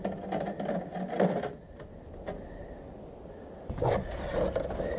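Tape being unrolled and wrapped around a wire's end and a steel fish tape: crackling, rasping tape sounds, busiest in the first second and a half, then quieter. About four seconds in a louder low rumble comes in.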